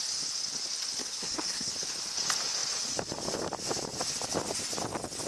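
Sailing yacht driving through a rough sea: a steady high hiss of wind and rushing water, with irregular splashes and knocks from the bow wave against the hull. The splashes come thicker a little past halfway through.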